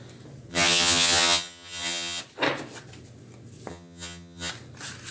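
A deck of tarot cards being shuffled in the hands: a dense burst about half a second in that lasts about a second, then quieter handling of the cards with a sharp click and a few light taps.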